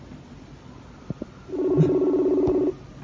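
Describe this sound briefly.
Ringback tone of an outgoing phone call.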